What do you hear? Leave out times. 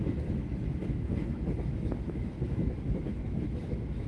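Diesel-electric locomotive moving a train on the station tracks during shunting, its engine droning steadily with the rumble of the train.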